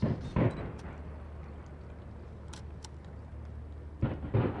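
Fireworks shells exploding: two sharp bangs in quick succession just after the start, and another quick pair near the end, each dying away in a short rumbling echo across the water. A couple of faint high cracks come in between.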